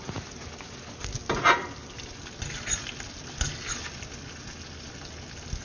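Tomato sauce simmering faintly in a saucepan with two pieces of halibut poaching in it, with a few soft pops and spatters.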